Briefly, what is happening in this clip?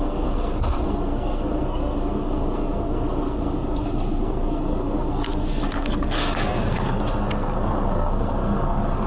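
Mercedes-Benz Citaro city bus engine idling steadily while the bus stands at a stop.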